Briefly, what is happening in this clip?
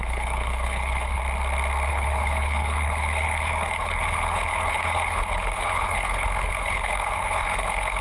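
Go-kart engine running steadily at speed, a continuous drone that holds much the same pitch throughout.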